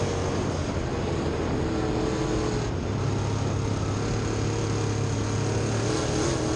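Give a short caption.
Sportsman dirt late model's V8 engine heard from inside the car at racing speed, loud and steady, its pitch climbing under throttle and dropping off briefly several times as the driver lifts for the turns.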